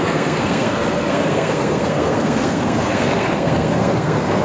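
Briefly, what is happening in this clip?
A Sikorsky UH-60 Black Hawk helicopter running loud at close range: the twin turbine engines whine steadily under the beat of the main and tail rotors.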